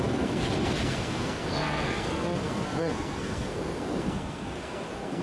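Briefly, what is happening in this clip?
Rough surf breaking and washing over shoreline rocks, with strong wind buffeting the microphone, as a storm comes in.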